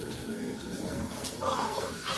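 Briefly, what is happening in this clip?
Starch water pouring out of a steel pot of boiled rice into a steel sink, running steadily past a plate held over the pot's mouth.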